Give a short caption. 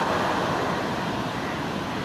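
Sea surf breaking on a beach.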